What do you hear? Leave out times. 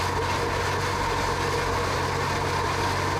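Valmet 65 tractor's diesel engine running steadily under load while it tows a fertilizer spreader across the field.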